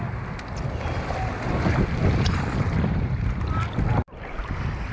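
Seawater sloshing and surf washing around a camera held at the waterline, with wind buffeting the microphone. The sound cuts out sharply for a moment about four seconds in.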